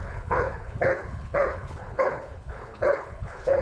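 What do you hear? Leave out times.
A 16-month-old dog on a leash barking at the helper in protection-work foundation training.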